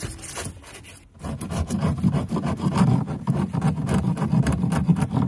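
A hand tool scraping and rubbing against a cut PVC pipe stub and its surrounding spray-foam insulation. A few light scrapes come first, then rapid, continuous scraping strokes from about one and a half seconds in.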